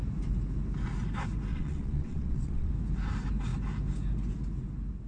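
Airliner cabin noise in flight: the steady low rumble of engines and airflow heard inside the cabin, fading out near the end.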